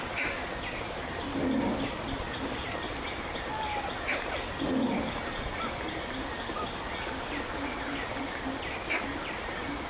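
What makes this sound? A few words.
room ambience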